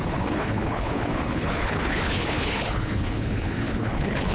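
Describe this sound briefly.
Motorbike engine pulling away.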